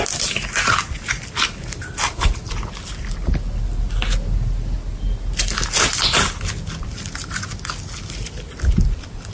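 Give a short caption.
Hands working sticky slime out of a plastic cup and handling small plastic containers.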